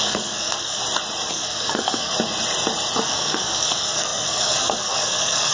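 Chicken and potatoes frying in oil in an aluminium pot, a steady sizzle, with irregular sharp clicks and taps of a metal utensil scraping tomato purée from a bowl into the pot.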